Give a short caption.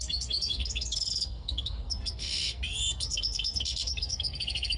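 Caged wild-caught European goldfinch singing.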